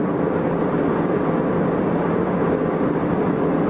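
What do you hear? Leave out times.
Airbus A320 cabin noise in flight.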